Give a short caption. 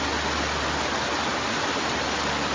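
Steady rush of stream water cascading over rocks and small falls.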